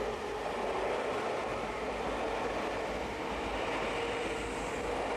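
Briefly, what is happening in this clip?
E257-500 series electric express train running past on the rails.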